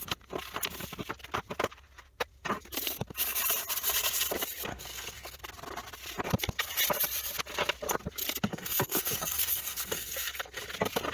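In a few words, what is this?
scrubbing brush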